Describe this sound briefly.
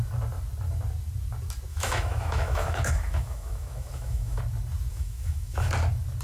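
Kittens batting the ball around a Catit plastic trackball toy: irregular clicks, rattles and knocks as the ball is swatted around its circular track, over a steady low hum.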